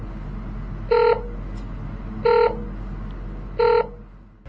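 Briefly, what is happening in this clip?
Satellite finder meter beeping as the dish is aimed.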